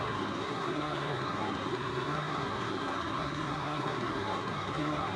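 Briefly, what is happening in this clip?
Film projector running.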